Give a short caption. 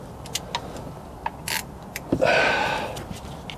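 Hand ratchet on a long extension tightening a bolt on a Volvo D13 timing gear cover: scattered small metallic clicks.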